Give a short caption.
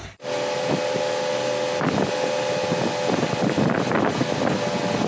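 Outdoor ambience picked up by a phone microphone: a steady hum with irregular gusts of wind noise on the microphone.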